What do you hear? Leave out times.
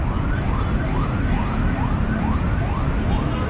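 Busy intersection traffic heard from above: a steady rumble of car and motor-scooter engines and tyres passing.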